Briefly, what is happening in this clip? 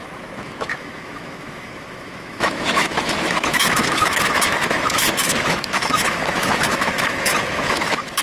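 Construction-site noise: machinery engines running under irregular knocking and clattering.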